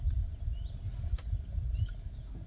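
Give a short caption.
Outdoor ambience: wind buffeting the microphone as an uneven low rumble, with faint short chirps.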